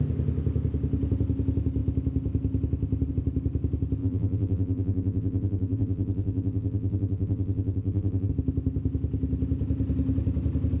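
Suzuki Satria FU 150's single-cylinder four-stroke engine idling steadily through a long Arrow Trophy titanium silencer, warming up after a start on an unused bike, with a fast, even exhaust pulse.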